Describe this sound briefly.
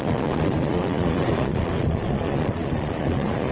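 Sea surf washing and breaking along the shore, with wind buffeting the microphone.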